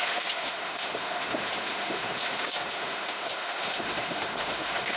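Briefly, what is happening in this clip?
Scattered clicks and light metallic clinks of a Corsair all-in-one liquid cooler being unscrewed and lifted out of a PC case: screwdriver on screws, the pump block, tubes and radiator fan frame knocking against the case. A faint steady hum lies underneath.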